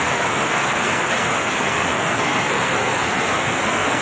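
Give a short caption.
MAN B&W auxiliary diesel generator engine running steadily under load, at about 75%, heard at close range as a loud, even rushing noise.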